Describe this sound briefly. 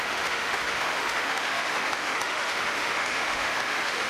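An audience applauding, steady and sustained.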